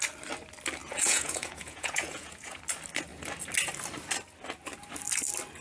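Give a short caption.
Close-miked eating of boiled shrimp: a dense run of irregular wet clicks and crackles from chewing, lip smacking and shrimp shells being peeled by hand.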